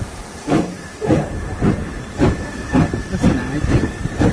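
Steam locomotive exhaust chuffing as the train gets under way, the beats coming steadily faster, heard from a carriage window.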